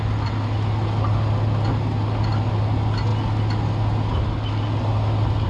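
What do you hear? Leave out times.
White 4-270 four-wheel-drive tractor's diesel engine running steadily under load as it pulls a strip-till bar through the field, with a constant low drone.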